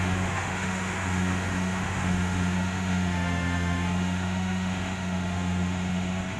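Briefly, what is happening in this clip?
Rice combine harvester running steadily as it cuts, a continuous engine drone with a low hum and a rushing noise from the cutting and threshing.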